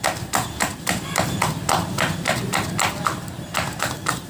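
Silicone pop-it fidget toy: a finger presses its bubbles one after another, each giving a short, sharp pop, about three to four pops a second.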